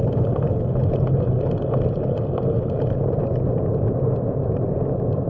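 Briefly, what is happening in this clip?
Bicycle tyres rolling on asphalt trail, a steady rushing hum dotted with small clicks and rattles from the bike.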